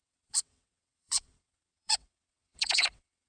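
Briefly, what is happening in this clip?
Mouse squeaking: many very short, high-pitched squeaks.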